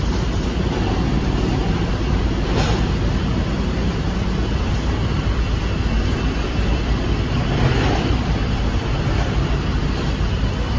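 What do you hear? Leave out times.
Steady traffic rumble and street noise, with a few faint knocks now and then.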